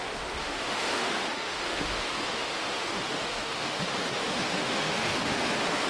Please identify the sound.
Soundscapes > Nature
SeaShore Wave 2
nature, sea, seashore